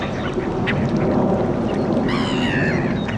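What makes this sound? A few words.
duck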